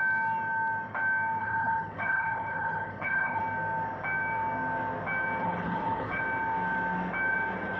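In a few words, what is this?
crossing bell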